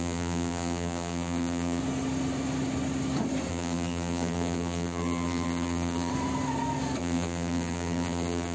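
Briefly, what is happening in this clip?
Truck-mounted concrete pump running while it pumps concrete from its hopper.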